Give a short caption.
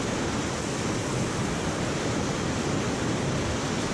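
Whitewater river rapids rushing loudly and steadily as an inflatable raft runs through them.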